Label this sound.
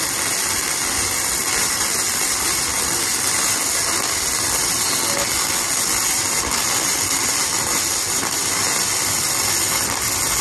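welding arc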